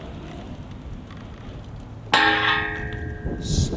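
A BMX bike striking metal at a skatepark: one sharp clang about two seconds in that rings on for about a second and a half, with a short hiss near the end.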